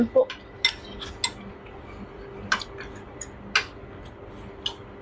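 Metal spoons and forks clinking and scraping against ceramic soup bowls while eating, a string of sharp clinks spread roughly a second apart. A steady low hum runs underneath.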